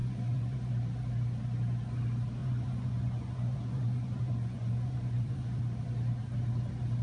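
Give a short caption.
Heavy-duty tow truck's engine idling, a steady, unchanging low hum.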